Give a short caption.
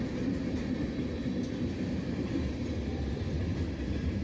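Freight train cars (tank cars, covered hoppers and boxcars) rolling past at speed: a steady rumble of steel wheels on the rails.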